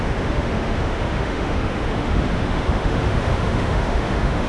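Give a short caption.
Sea surf breaking and washing up a flat sandy beach, heard as a steady rush of waves, with wind on the microphone.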